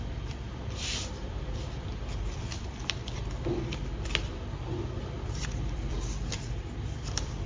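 Origami paper being handled and folded: scattered crisp crackles and taps, with a brief rustle about half a second in, over a faint steady low hum.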